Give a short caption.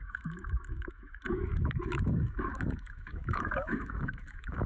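Underwater sound picked up by a snorkeler's camera: irregular muffled sloshing and thumps of water moving against the camera, over a steady faint hum.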